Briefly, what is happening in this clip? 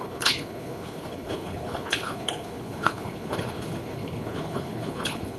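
Close-miked eating of rice mixed with perilla seed pork curry: steady chewing with wet mouth clicks and smacks at irregular intervals.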